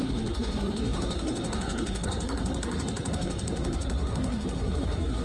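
Steady low rumble of a metro station concourse, with a fast, even mechanical ticking over it.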